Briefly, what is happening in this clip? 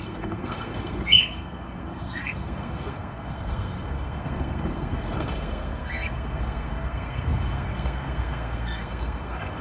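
Cockatiels calling.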